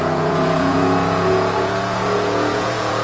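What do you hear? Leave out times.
Turbocharged engine at wide-open throttle on an engine dyno, climbing through a power pull toward about 6300 rpm.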